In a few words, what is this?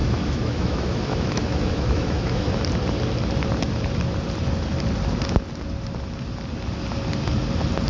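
rain and jet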